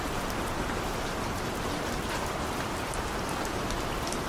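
Steady rain-like hiss with light, scattered patter, even throughout.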